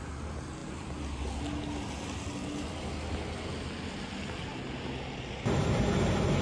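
Steady outdoor wind and wet-road traffic noise with a low rumble. About five and a half seconds in it cuts abruptly to a louder steady roar with a faint hum: airport apron noise around a parked airliner.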